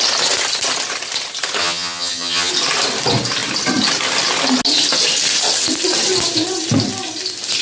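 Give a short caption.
Chopped garlic and spring onion sizzling in hot oil in a wok, stirred with a metal spatula that scrapes and clicks against the pan.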